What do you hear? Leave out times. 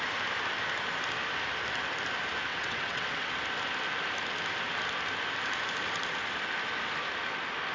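HO-scale model freight cars rolling past on the layout's track, a steady rolling hiss of small wheels on rail.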